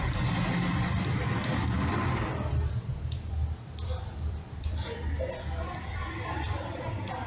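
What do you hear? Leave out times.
Computer mouse clicks, about fifteen sharp single clicks at uneven intervals, stepping a chart replay forward.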